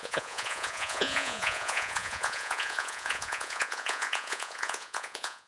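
Audience applauding, with a laugh and a voice or two over the clapping. The applause dies away near the end.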